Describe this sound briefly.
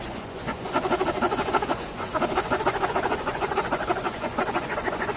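Folding pruning saw cutting through a wet fallen log with quick back-and-forth rasping strokes.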